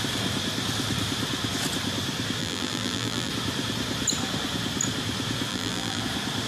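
A small engine idling steadily with a fast, even low pulse, under a steady high-pitched buzz. One sharp click sounds about four seconds in.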